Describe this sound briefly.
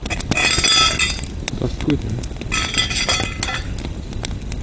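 Wood campfire crackling, with many short sharp pops and snaps.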